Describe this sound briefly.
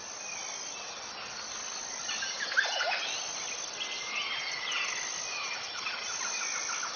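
Birds chirping and calling over a steady, high insect drone. A single sharp knock.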